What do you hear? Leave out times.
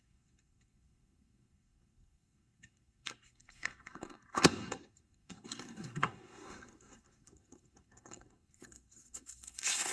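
Thin foil wrapper of a Chupa Chups chocolate surprise egg crinkling and tearing as it is peeled off by hand, in several bursts. A few sharp clicks and snaps come from the chocolate shell breaking and the plastic toy capsule being opened.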